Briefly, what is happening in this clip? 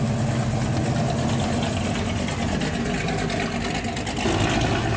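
Engines of classic American cars and a pickup driving past one after another, each running and revving lightly as it pulls away.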